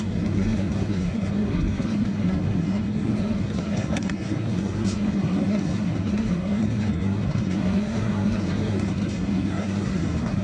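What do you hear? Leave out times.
Trolleybus under way, heard from inside the cabin: a steady electrical hum over road rumble and tyre noise.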